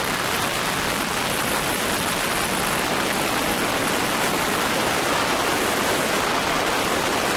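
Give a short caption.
Patrol boat running at high speed.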